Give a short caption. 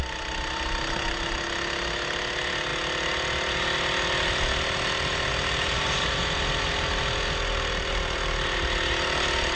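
Honda 270cc single-cylinder four-stroke kart engine running hard on track, its pitch falling and rising repeatedly as the kart slows for corners and accelerates out of them, with a steady low rush of wind over the microphone.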